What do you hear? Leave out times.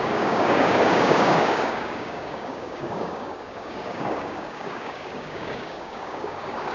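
Light waves washing onto a pebble beach.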